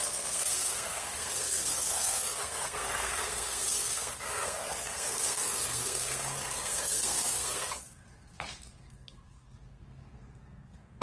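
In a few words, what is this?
water spray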